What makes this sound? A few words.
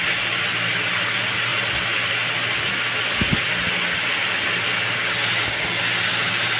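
background noise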